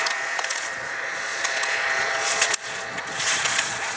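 Slalom gate poles clacking sharply several times as a ski racer knocks them aside with shins and arms, with skis scraping and hissing on hard snow. The clacks break off suddenly about three seconds in, and a louder scraping hiss follows.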